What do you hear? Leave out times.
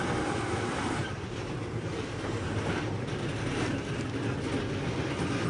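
A passenger train rolling past, its wheels rumbling steadily on the rails with repeated clicks over the rail joints.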